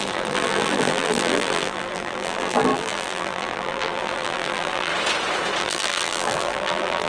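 Tractor-mounted backhoe running while its steel bucket scrapes and crunches through broken asphalt and gravel, with a sharp knock about two and a half seconds in and another clank near the end.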